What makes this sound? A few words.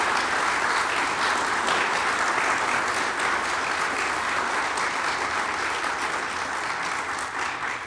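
applause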